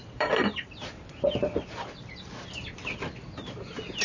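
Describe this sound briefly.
Chicken curry sizzling and frying in a wok over a wood fire, a metal ladle stirring and scraping in the pan.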